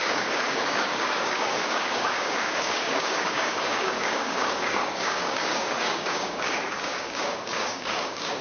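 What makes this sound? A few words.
applause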